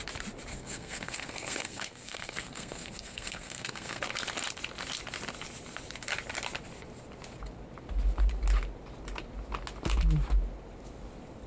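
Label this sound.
food pouch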